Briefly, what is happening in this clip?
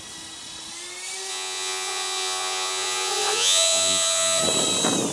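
Twin 65 mm E-flite electric ducted fans with brushless motors whining as the RC jet flies past. The whine climbs slowly.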